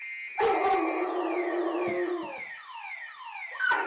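A car alarm sounds, first a steady high tone, then quick falling sweeps about three times a second, while a Weimaraner howls along with it. The howl fades out about two and a half seconds in and starts again near the end, and a sharp knock comes about half a second in.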